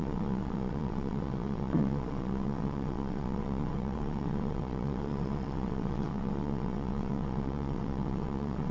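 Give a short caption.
A steady low mechanical hum.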